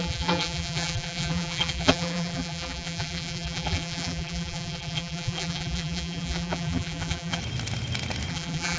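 Charcoal fire crackling under skewered catfish as they grill, a steady hiss scattered with small sharp pops, one louder pop about one and a half seconds in.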